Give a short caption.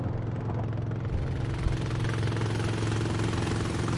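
Boat engine running steadily.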